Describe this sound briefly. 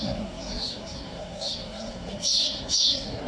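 Birds chirping: many short, high chirps in quick succession throughout, over a steady low hum.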